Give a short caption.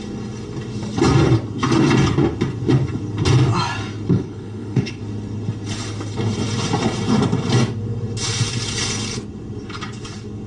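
Kitchen handling sounds: a run of knocks and clinks of a glass and other things set down on a counter.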